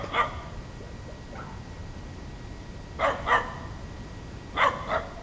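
Small dog barking at a deer: three pairs of short, quick barks, with a fainter single bark between the first two pairs.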